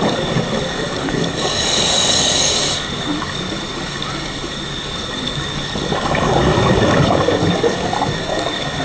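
Scuba diver breathing through a regulator underwater: a bubbling exhale, then a short high hiss of the inhale about a second in. After a pause, a second bubbling exhale comes about six seconds in.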